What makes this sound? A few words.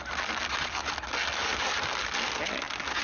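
balloons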